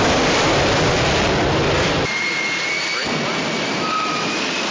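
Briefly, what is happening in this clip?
General Electric J79 afterburning turbojet in a jet truck, running with a steady high turbine whine.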